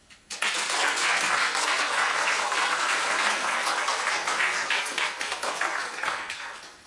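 Audience applauding. The clapping starts suddenly about half a second in, holds for several seconds and dies away near the end.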